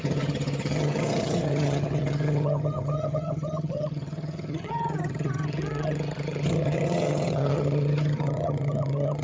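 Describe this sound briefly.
A small go-kart's 125cc single-cylinder four-stroke engine with a manual four-speed gearbox, being ridden hard.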